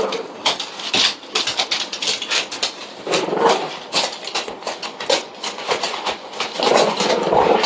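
A Presa Canario puppy and a Boston Terrier play-fighting on a hardwood floor: growling and grunting around three and a half seconds in and again, loudest, near the end, over a run of quick clicks from claws and mouthing.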